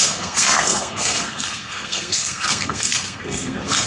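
Dry fallen leaves crackling and rustling under macaques moving on the forest floor, in a string of irregular short crackles.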